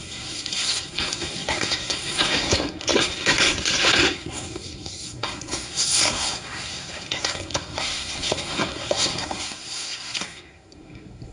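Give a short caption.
Paper inner sleeves rustling and sliding as a vinyl LP record is handled and slipped into a white paper sleeve.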